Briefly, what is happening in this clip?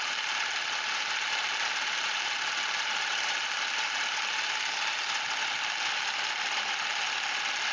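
A homemade variable-speed paint shaker, a power tool's motor rapidly shaking a clamped bottle of water-based primer back and forth to mix its settled sludge.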